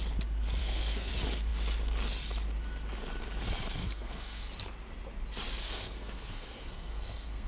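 Axial XR10 rock crawler's small electric motor and geartrain whining in short bursts as the throttle is blipped while it crawls up a rock face, over a steady low rumble.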